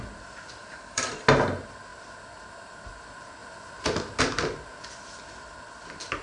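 Short knocks and scrapes of bread and a knife being handled on a wooden cutting board, a few at irregular intervals, the loudest about half a second and about a second in.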